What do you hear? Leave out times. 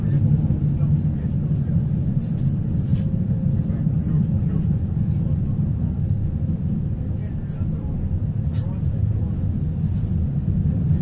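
Pesa Foxtrot tram running at speed, heard from inside the car: a steady low rumble of wheels on rail and running gear, with a few faint clicks from the track.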